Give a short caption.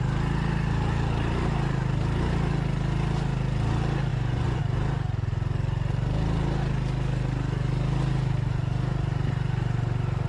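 Motorcycle engine running steadily under load on an uphill dirt track.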